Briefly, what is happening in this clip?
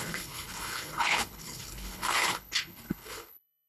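Gloved hands squeezing and mixing soft biscuit dough with toasted sesame seeds in a glass bowl: quiet squishing.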